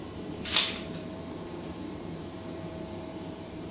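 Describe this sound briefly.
Knocks and clicks of a door and handling as someone walks indoors.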